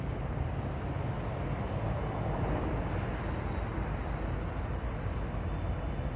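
Diesel freight locomotives approaching at the head of a long freight train, their engines giving a steady low drone.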